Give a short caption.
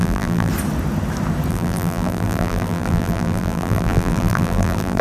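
Silicone spatula stirring and folding thick cassava cake batter in a plastic bowl: soft wet squelches and light scrapes.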